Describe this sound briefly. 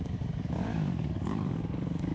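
Honda CRF250X single-cylinder four-stroke dirt bike engine under way on a trail, its revs rising and falling as the throttle is worked, with a few sharp knocks and rattles from the bike over rough ground.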